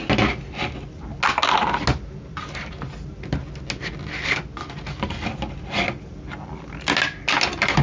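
Handling noise of a PEI-coated spring steel 3D-printer sheet with printed plastic parts on it: scattered clicks, knocks and scrapes, with a loud clatter about a second in and another cluster near the end.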